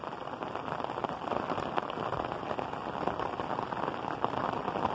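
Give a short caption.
Heavy rain falling steadily on clay roof tiles, an even, unbroken hiss.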